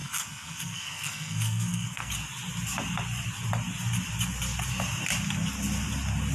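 Chef's knife mincing garlic on a cutting board: irregular knocks of the blade against the board, about one or two a second. A low hum runs underneath and grows louder near the end.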